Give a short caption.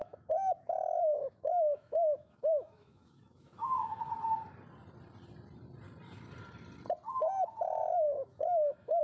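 A spotted dove, a 'kuk 3' singer, cooing in three phrases of about six quick coos each.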